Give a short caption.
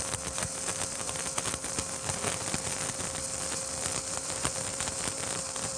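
Stick-welding arc of a 3/32-inch 7018 electrode running steadily on DC electrode positive at about 85 amps, a continuous crackling sizzle with a steady hum under it. It is a vertical-up weave fill pass burning into a 6010 root.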